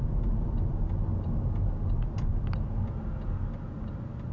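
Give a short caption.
Low road and engine rumble inside a Mercedes-Benz W212 E-Class cabin while driving, swelling louder a few times, with a few faint clicks.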